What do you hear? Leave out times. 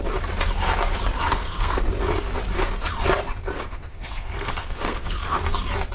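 Close-miked crunching and chewing of soft freezer frost, bitten in clumps, with fingers scraping more frost from the bowl between bites. A steady low hum lies underneath.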